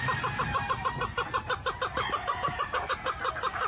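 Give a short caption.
Chickens calling in several long bursts of fast, pulsing clucks and cackles, with quieter gaps between.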